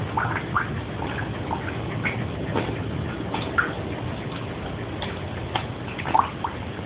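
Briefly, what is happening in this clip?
Beagle-mix puppy blowing bubbles into her water bowl: faint, irregular little bubbling pops and splashes.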